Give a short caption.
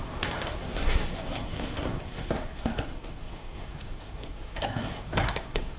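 Plastic PCIe power connector and sleeved cable being handled and fitted to a graphics card's power socket: scattered small clicks and rustles at an uneven pace.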